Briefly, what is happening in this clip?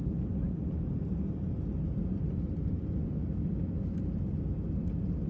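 Inside the cabin of an Airbus A320 on its takeoff roll: the CFM56 jet engines at takeoff thrust and the deep rumble of the wheels on the runway, loud and steady.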